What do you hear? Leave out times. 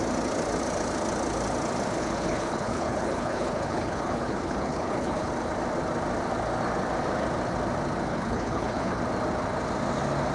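Steady road-traffic rumble of vehicle engines idling and running at a closed level crossing.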